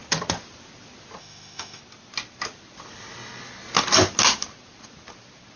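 Blu-ray player's disc tray being worked: a few light plastic clicks, a faint motor whir, then a quick cluster of sharp clicks and clunks about four seconds in as the tray shuts on the disc.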